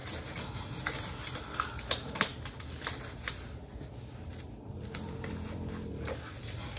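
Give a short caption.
Disposable exam gloves being pulled onto both hands: faint rustling and crinkling.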